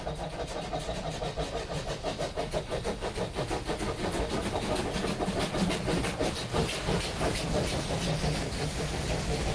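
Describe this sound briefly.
Small steam locomotive approaching and passing, its exhaust beats coming in a quick, even rhythm that grows steadily louder as it nears.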